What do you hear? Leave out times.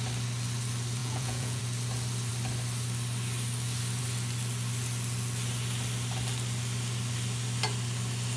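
Dried ancho chiles, tomato, onion and garlic sizzling steadily as they toast in a nonstick frying pan, with a steady low hum underneath.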